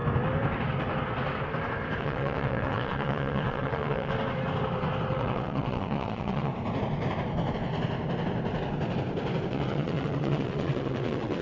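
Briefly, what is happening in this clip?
A steam train running, with steady rumble and rail clatter.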